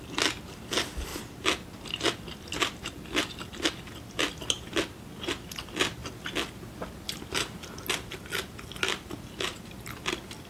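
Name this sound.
chewing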